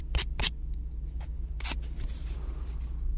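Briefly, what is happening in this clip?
Sandpaper rubbed back and forth along the edges of thin wooden 3D-puzzle pieces to smooth them. The strokes come in short runs with brief pauses.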